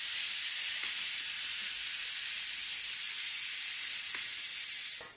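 A loud, steady hiss that starts and stops abruptly.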